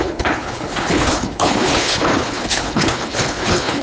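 Hardcover books being packed into a nylon backpack: a series of irregular knocks and scuffs as the books are pushed in and the bag is handled.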